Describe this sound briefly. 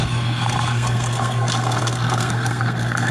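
A thin stream of water poured into a cup of ground coffee, a faint, steady splashing patter as the cup fills, over a steady low hum.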